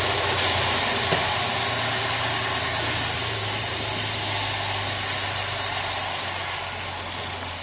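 A vehicle engine running with a steady low hum over a wash of noise, slowly growing fainter. There is one short click about a second in.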